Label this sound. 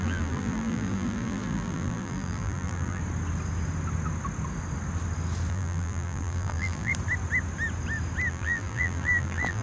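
puppy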